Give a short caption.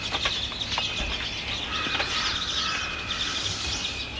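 Outdoor bird chorus: American crows cawing in the background, with high twittering from pine siskins and American goldfinches.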